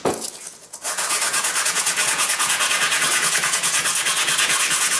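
A small metal part rubbed rapidly back and forth on a sheet of sandpaper lying on a workbench, an even scratchy scrubbing of many strokes a second that starts about a second in after a short knock. The sanding cleans corrosion off the part so that it fits more easily.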